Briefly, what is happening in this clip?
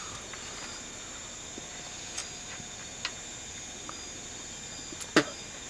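Crickets and other night insects trilling steadily and high.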